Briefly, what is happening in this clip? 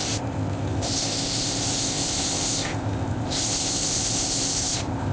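Airbrush hissing in repeated spurts as the trigger is pressed and released, spraying paint to build up a loose smoke effect.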